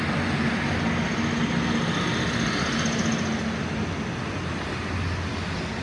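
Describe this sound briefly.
Jet roar of an Airbus A320-216's CFM56 engines as it climbs past at altitude.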